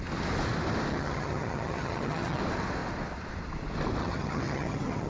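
Small shorebreak waves washing up onto the sand, with wind buffeting the microphone; the wash swells about half a second in.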